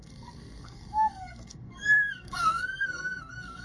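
High-pitched whimpering whines: a few short falling whines, then a long wavering whine held through the second half, sounding like a dead dog.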